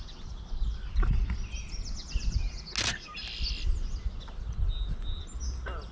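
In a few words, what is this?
camera shutter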